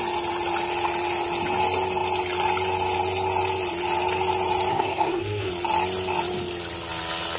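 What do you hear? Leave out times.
A homemade mini water pump driven by a 12 V DC motor runs with a steady whine.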